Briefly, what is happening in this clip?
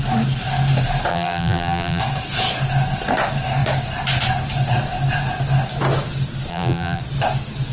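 Cardboard jigsaw puzzle pieces being handled on a wooden table: scattered light taps, clicks and scrapes as pieces are picked up, slid and pressed into place.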